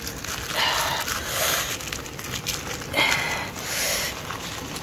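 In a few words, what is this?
leaf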